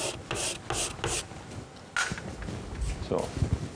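Chalk scratching and tapping on a blackboard in a string of short strokes as a circle is coloured in, the last and sharpest stroke about two seconds in.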